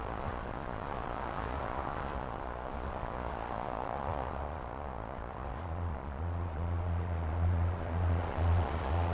Osaka, Kyutaromachi district - flyover rumble
swooshes and rumble of cars, truck and trains passing on a flyover. recorded under the structure. seems like it's fast forward.
31 March 2013, 15:01